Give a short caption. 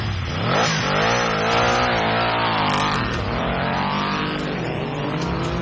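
Motorcycle engine revving again and again, its pitch rising and falling several times.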